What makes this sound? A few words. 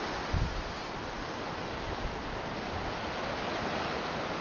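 surf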